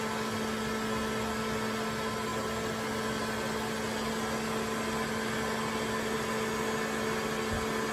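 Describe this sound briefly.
Electric heat gun running steadily.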